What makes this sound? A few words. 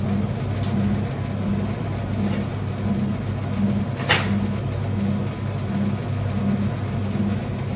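scissors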